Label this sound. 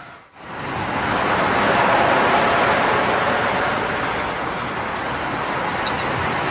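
ocean waves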